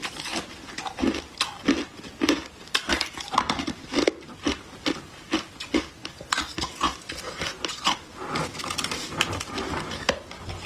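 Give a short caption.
Crushed ice being bitten and chewed close to the microphone.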